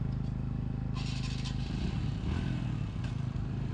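Motorcycle engine idling close by in a steady low run; about two seconds in, its note turns rougher and uneven. A short hiss sounds about a second in.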